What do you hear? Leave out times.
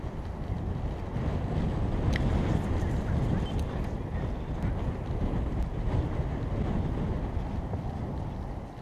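Wind buffeting the microphone of a camera on a moving bicycle.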